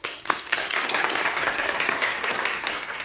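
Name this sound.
applause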